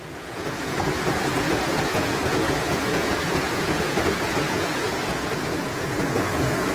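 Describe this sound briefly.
Stream water pouring over a small concrete weir and churning white below it.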